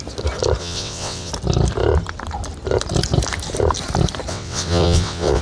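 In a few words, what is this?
pig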